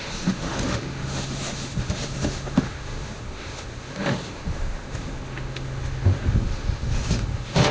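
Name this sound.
handling parts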